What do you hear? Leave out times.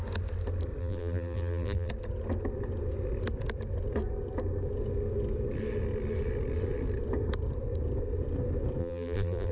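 Car driving on the road, a steady loud rumble of engine and tyre noise.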